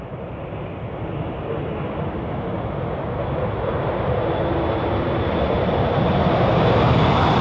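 Two Canadair NF-5 jet fighters, twin General Electric J85 turbojets with afterburners lit, running on the takeoff roll: a steady jet rush that grows louder as they accelerate toward the listener.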